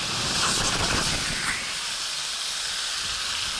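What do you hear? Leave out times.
Rushing water on a body water slide: a steady loud hiss.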